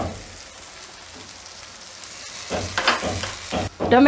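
Green beans and tomato sizzling gently in a wok, with a silicone spatula stirring and scraping through them a few times near the end.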